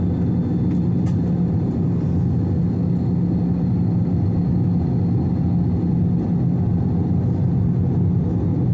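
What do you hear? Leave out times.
Steady cabin drone of a Delta Airbus A321-211 jet airliner, its CFM56 engines and airflow giving a constant low rumble with a steady hum.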